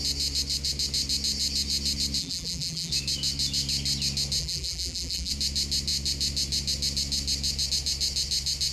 Rue De BOVERON, Vions, France - Rythmique des cigales
Par une chaude journée d'été les cigales locales sont en pleine activité au pied du Molard de Vions .
Auvergne-Rhône-Alpes, France métropolitaine, France, 10 July, ~12:00